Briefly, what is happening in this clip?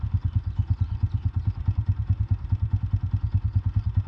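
An engine idling steadily, with a fast, even low thumping.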